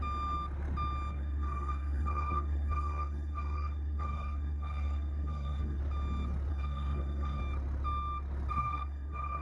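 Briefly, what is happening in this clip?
Toro 50D underground dump truck's diesel engine running.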